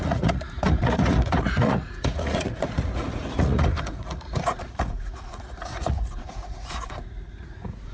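Plastic gauge cluster of a 2001–2004 Toyota Tacoma being worked out of its dash opening: irregular knocks, clicks and scrapes of plastic on plastic, busiest in the first couple of seconds, then sparser.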